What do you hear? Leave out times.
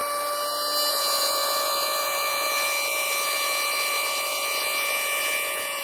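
DeWalt D26676 electric hand planer running with a steady high whine.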